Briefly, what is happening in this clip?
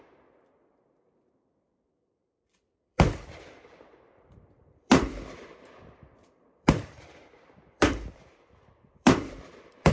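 Gunshots from an IWI US Tavor X95 short-barrelled rifle fired semi-automatically: about twenty single shots in several strings with pauses between.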